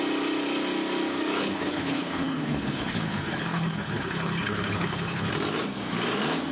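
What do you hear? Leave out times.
Detroit Diesel 3-53 three-cylinder two-stroke diesel engine running on a stand.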